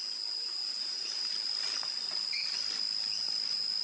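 Insects trilling in a steady, unbroken high-pitched chorus, with fainter, higher tones above it over a light hiss.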